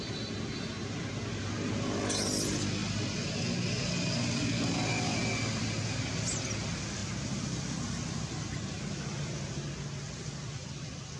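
A motor vehicle's engine running steadily, with two brief high-pitched sounds about two and six seconds in.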